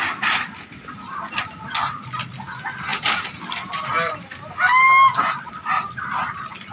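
A mixed flock of domestic geese, Muscovy ducks and chickens making brief scattered calls and short sharp noises. One loud goose honk comes about four and a half seconds in.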